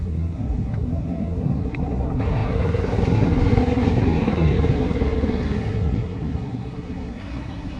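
City bus driving past close by: its engine note and tyre noise swell as it comes alongside, loudest a little past the middle, then fade as it pulls away.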